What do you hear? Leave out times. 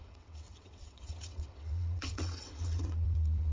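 Handling noise from a steel tape measure being brought out across plywood.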